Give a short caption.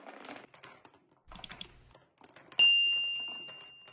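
Several glass marbles rolling and clattering down the channels of a Cuboro beech-wood marble run, with rapid clicks as they knock against each other and the wooden blocks.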